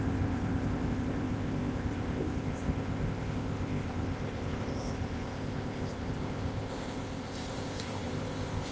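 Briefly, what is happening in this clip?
Sightseeing bus driving along a mountain road, heard from inside the cabin: a steady engine and road drone.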